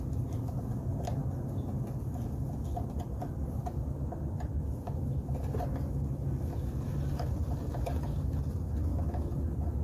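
Muffled handling noise from a camera held against clothing: a steady low rumble with scattered light clicks and ticks.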